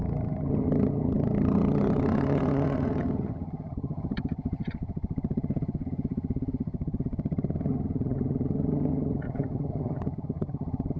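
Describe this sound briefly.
Off-road motorcycle engine running under load on a rough dirt trail, heard from on board. The revs rise and ease off several times.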